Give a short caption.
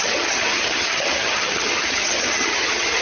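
Flowing water running steadily, like a stream, with a constant high hiss.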